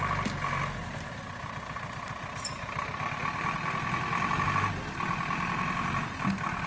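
GAZ-66 truck's V8 petrol engine running at low speed as the truck crawls through deep ruts, with a steady whine that drops away for about two seconds early on and briefly again past the middle. A short click sounds about two and a half seconds in.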